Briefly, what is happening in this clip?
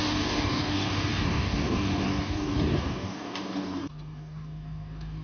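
Tata 2518 tipper truck's diesel engine running as the truck drives past and over a dirt track, with tyre and road noise. The sound changes abruptly several times where separate clips are joined.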